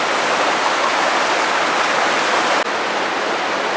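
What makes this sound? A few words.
stream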